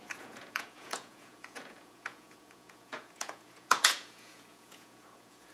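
Clips of a Dell Inspiron 15-5593's bottom cover snapping loose as a plastic card is worked along the seam: irregular sharp clicks, the loudest pair about four seconds in.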